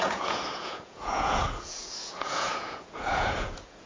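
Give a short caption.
Corrugated shop vac hose being pulled out and stretched by hand: about half a dozen soft rustling swells.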